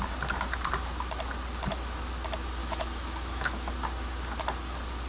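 Computer keyboard keys and mouse buttons clicking at an irregular pace, several clicks coming in quick pairs, over a steady low hum.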